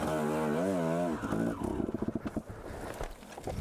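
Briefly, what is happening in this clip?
Husqvarna enduro dirt bike engine running on the throttle.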